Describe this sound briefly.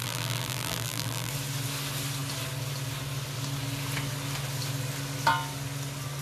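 Shrimp sizzling in a hot wok while a spatula stirs them, over a steady low hum.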